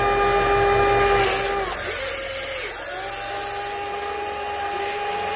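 Electric motors of a 1/14-scale RC Volvo EC160E excavator whining as it works. The whine rises in pitch as each movement starts and falls as it stops: one run ends about two seconds in, a shorter, lower one follows, and a longer one starts about three seconds in.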